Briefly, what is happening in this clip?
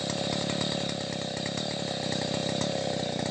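Two-stroke chainsaw cutting a tangkil (melinjo) log, the engine running at high revs under load.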